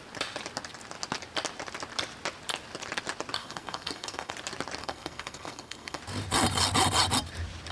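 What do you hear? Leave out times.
Scattered snaps and cracks of twigs and branches.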